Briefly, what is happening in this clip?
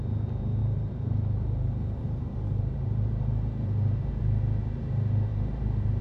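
Cessna 310Q's twin piston engines running steadily at low power, a constant low drone with a faint steady high whine over it.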